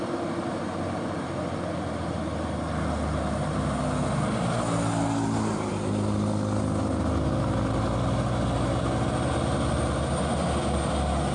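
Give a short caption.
Diesel engines of Hino trucks running as they drive past close by, a steady low engine note with noise of the road.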